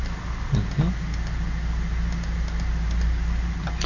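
A series of light computer clicks as the moves of a Go game record are stepped forward in a review program, over a steady low electrical hum.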